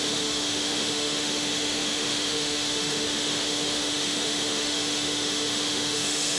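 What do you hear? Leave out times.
Table saw running steadily, ripping solid oak boards into strips along the fence, with a constant motor hum under the cutting noise.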